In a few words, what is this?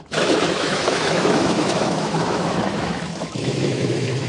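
pouring water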